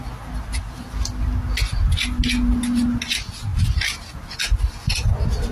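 Irregular short scraping strokes at a horse's hoof as it is trimmed and cleaned, about ten of them, the loudest near the end.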